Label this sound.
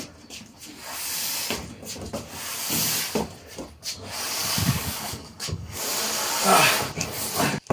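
cardboard box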